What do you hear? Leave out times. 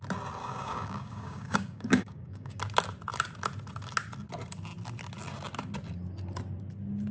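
Stiff clear plastic clamshell packaging being cut open with scissors and pried apart by hand: irregular snips, crackles and clicks of the plastic.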